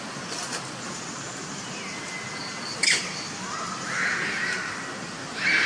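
Outdoor ambience with a steady hiss and faint high chirps, broken about three seconds in by a single sharp click. Two short animal calls follow in the second half, the first rising in pitch and the second, near the end, louder.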